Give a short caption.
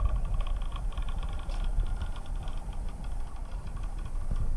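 Muffled, steady low rumble of underwater noise picked up by a submerged camera, with a faint steady whine running through it and a few small clicks.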